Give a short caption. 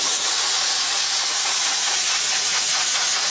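Sodablaster TESI 40 Eco Line soda blaster: compressed air and soda abrasive hissing steadily from the hand nozzle as it blasts a wooden surface. The hiss holds at one level throughout, its tone shifting slightly a few times.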